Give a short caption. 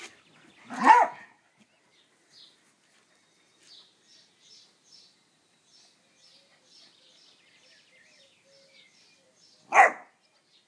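A Landseer puppy and a cairn terrier playing on wooden decking: paws scuffling and tapping on the boards.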